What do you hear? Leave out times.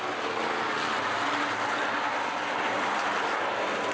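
A field of dirt-track modified race cars' engines running together as a steady, loud drone, with the engine pitch rising and falling as the cars circle the track.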